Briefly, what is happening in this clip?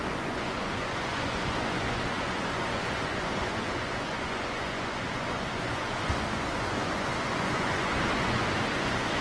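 Sea waves washing onto a rocky shore.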